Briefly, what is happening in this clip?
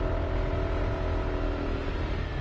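Riding a Honda PCX 150 scooter: a steady, deep wind rumble on the microphone over road and engine noise.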